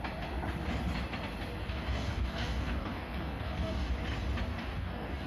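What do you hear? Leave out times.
JR West 117 series electric train running into the station.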